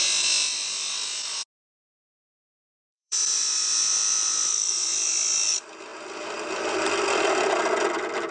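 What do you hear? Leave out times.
Abrasive cut-off wheel on a drill press grinding slots into a thin stainless steel can, a loud, harsh, high-pitched grind.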